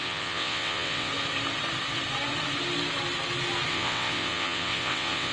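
Ground meat frying in hot oil in an aluminium pot, a steady sizzle, stirred now and then with a metal ladle. This is the sauté (gisa) stage of cooking.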